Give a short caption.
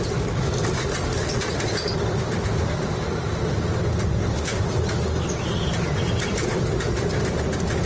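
Funicular car running on its inclined rails: a steady rumble with rapid clicking and rattling from the wheels and track.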